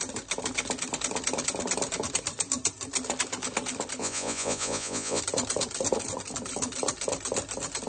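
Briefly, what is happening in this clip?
Wire whisk beating a thick egg, butter and sugar mixture by hand in a glass bowl, the wires clicking against the glass in a rapid, steady rhythm.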